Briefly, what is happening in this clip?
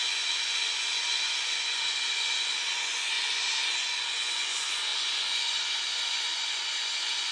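TurboTorch air-acetylene torch burning with a steady hissing rush and faint steady whistling tones, heating copper pipe for brazing. Its tone shifts slightly a few times.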